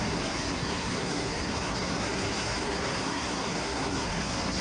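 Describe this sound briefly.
Wind buffeting the microphone over surf washing on a sandy beach.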